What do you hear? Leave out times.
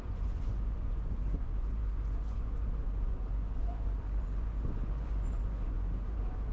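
City bus running close by.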